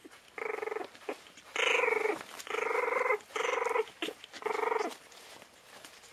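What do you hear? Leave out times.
Border terrier puppies growling as they play-wrestle: about six short, buzzy, high-pitched growls in quick succession, with light scuffling clicks between them.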